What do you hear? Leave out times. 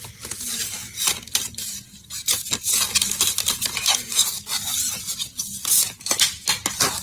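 Plastic DVD cases being handled and opened, with scattered small clicks and rustles.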